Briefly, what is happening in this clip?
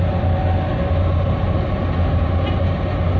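Steady low rumble of the container ship Hyundai Ambition's engine and machinery as it passes close at slow speed, with a steady hum over the rumble.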